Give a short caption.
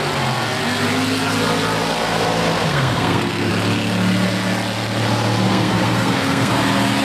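Vintage race cars, including V8 Shelby Cobras, running one after another through a corner. Several engine notes overlap, their pitch stepping up and down.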